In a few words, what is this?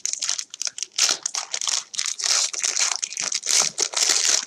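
card pack wrapper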